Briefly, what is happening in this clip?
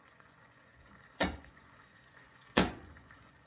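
Cabbage and mushrooms sizzling in a hot frying pan as they are stirred. A few sharp knocks sound over it.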